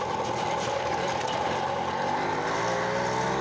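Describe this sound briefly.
Small moped engine running under way, its note rising and falling as the throttle is worked.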